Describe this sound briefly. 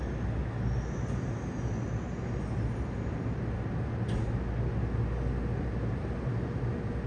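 Running noise inside a Yokohama Municipal Subway 3000N car, a steady low rumble of wheels on rail.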